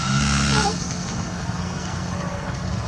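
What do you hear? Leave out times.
Yamaha PW50's single-cylinder two-stroke engine running under throttle.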